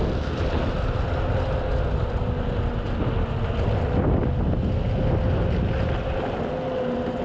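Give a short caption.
Mototec 600W electric skateboard under way on rough, crack-sealed asphalt.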